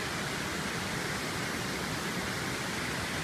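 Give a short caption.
Waterfall's rushing water.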